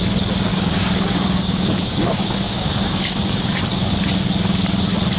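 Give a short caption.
A steady low motor hum, with a thin steady high tone above it and a few faint scattered clicks.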